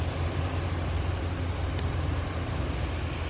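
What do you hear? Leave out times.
Wood shredder grinding land-clearing debris into mulch, fed by an excavator: a loud, even drone with a deep rumble underneath that holds steady throughout.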